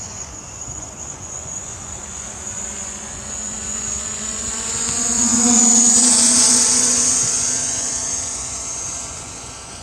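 DJI Mavic Pro quadcopter's propellers buzzing as it flies past fast and low, growing louder to a peak a little past halfway, then dropping in pitch and fading.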